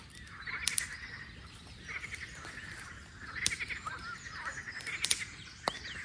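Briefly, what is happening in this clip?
Frogs calling, faint.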